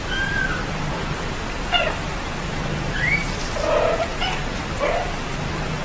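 A mother cat making a series of about six short, faint chirping trill calls, some rising in pitch, an unusual call like the chattering 'mrrr-mrrr-mrr' a cat makes at birds but not quite; the owner guesses she is calling her kittens to come to her.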